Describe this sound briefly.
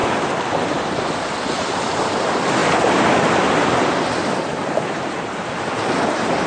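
Ocean surf.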